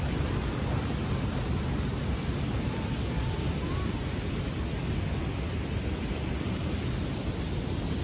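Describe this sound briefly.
Waterfalls and white-water rapids rushing close by: a steady, loud, even rush of water.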